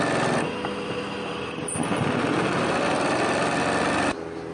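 A small motor running steadily with a fast rattling pulse; the sound changes abruptly and gets quieter about half a second in and again near the end.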